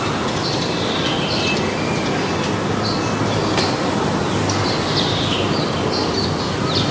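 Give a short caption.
Steady background ambience: a low hiss with many short, high chirps scattered throughout, and a thin, steady high-pitched whine.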